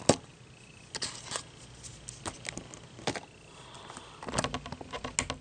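Plastic Littlest Pet Shop figurines clicking and knocking as they are handled and set down on a hard surface: a string of irregular sharp taps, the loudest just after the start.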